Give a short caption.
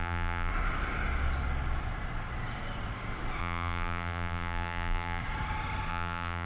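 Aprilia SR 125 scooter riding through slow, dense city traffic. Its engine mixes with the steady running of the motorbikes and cars close around it.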